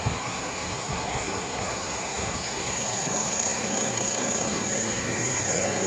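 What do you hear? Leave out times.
A small vehicle engine running while under way, its pitch rising and falling as it speeds up and eases off, over steady road noise, with an on-and-off high whine and a few light knocks.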